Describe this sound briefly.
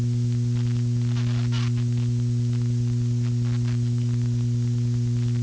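Steady electrical hum on a surveillance recording, a low drone with overtones, with faint scattered clicks above it.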